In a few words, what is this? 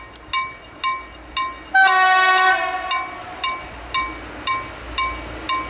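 crossing bell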